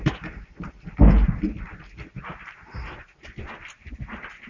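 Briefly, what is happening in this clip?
Hoofbeats of a ridden horse on soft indoor arena footing as it goes over cavaletti poles, an uneven run of dull thuds and knocks.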